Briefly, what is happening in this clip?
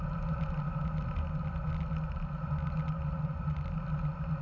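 Steady wind rush and road rumble picked up by an action camera mounted under the handlebars of a road bike while riding along, with a strong low rumble throughout.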